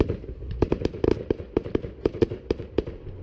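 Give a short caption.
Aerial fireworks shells bursting.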